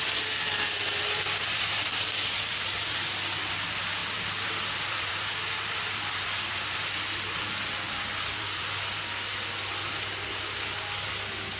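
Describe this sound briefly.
N-gauge KATO model train, a JR East suburban EMU on Unitrack, running past.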